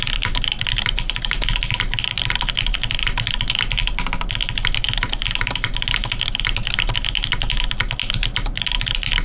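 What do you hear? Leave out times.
Continuous fast typing on a KFE CE mechanical keyboard with lubed JWK Snow White linear switches, a polycarbonate plate and PBT keycaps.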